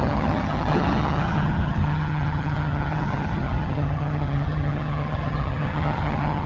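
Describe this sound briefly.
Outdoor street traffic: a motor vehicle passes on the road.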